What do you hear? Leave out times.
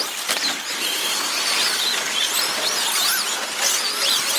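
Several 2WD short course RC trucks racing, the whine of their electric motors and gearing rising and falling over and over as they accelerate and brake.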